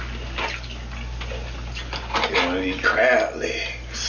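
Mouth sounds of people eating seafood boil: wet chewing and smacking in short clicks. From about two seconds in a voice hums "mm" for about a second, all over a steady low hum.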